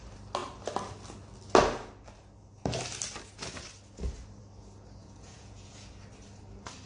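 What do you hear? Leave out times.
A small white box handled close to the microphone: rustling and scraping.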